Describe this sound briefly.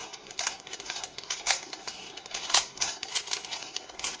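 Rubik's cube layers being twisted quickly by hand through a sequence of moves: a fast, irregular run of plastic clicks and clacks, with a few louder clacks.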